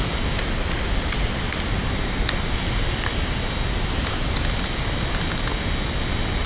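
Computer keyboard typing: scattered, irregular key clicks over a faint steady background noise.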